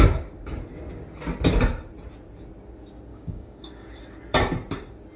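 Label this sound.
kitchen clatter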